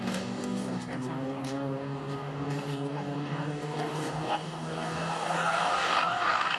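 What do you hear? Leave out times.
Engines of cars lapping a race track, their revs rising and dipping through shifts and corners.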